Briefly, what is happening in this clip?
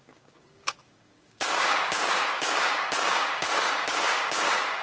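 AR-15-style rifle firing fast.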